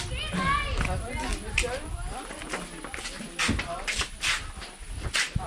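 Children's voices in the background, with a series of sharp, irregular knocks in the second half.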